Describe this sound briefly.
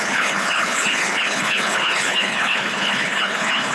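American Flyer S-gauge Hudson steam locomotive and its freight cars running past on the track: a steady squealing running noise.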